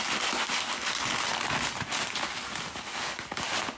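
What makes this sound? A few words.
plastic packaging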